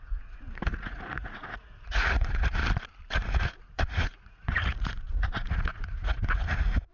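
Muddy water splashing and scraping against a wearable action camera's housing. The noise comes in loud, irregular rushes from about half a second in and stops abruptly shortly before the end.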